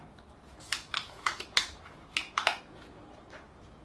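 A sheet of paper being folded and creased by hand: a run of about seven short, crisp crackles between about one and three seconds in.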